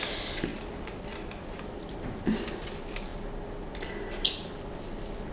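Hands pressing and squashing moist stuffing tightly into place on a pastry sheet: soft squelching and rustling with a few light clicks and taps.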